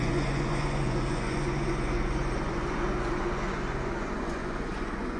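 Loud, steady engine drone with a constant low hum, easing off a little near the end.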